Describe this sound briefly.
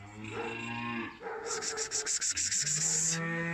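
Kangal lambs bleating as the flock is driven.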